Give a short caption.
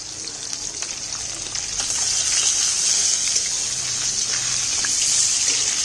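Pieces of rohu fish sizzling as they fry in hot oil in a kadai.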